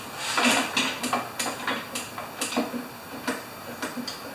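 Hand-pumped oil can clicking as it is pumped, a run of irregular sharp clicks, two or three a second, loudest about half a second in and softer toward the end.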